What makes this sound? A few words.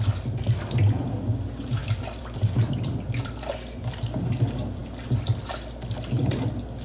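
sloshing water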